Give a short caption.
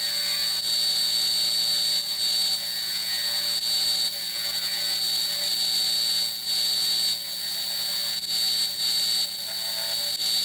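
Lathe running with a steady high whine and hum while a cutting tool turns a wooden earring blank.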